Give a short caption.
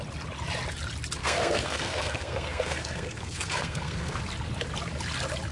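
Shallow muddy water splashing and sloshing, with grass rustling, as a woven bamboo fish basket is pushed through it and lifted out. Water trickles off the basket between irregular swishes.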